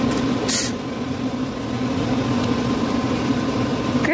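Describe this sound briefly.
Steady low mechanical hum, like a fan or other running appliance in the room.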